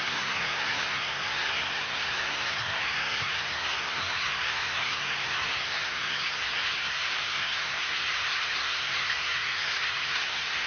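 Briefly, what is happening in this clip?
HO scale model freight train rolling past on sectional track.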